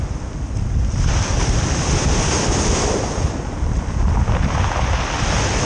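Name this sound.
ocean waves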